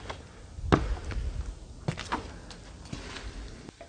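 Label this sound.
footsteps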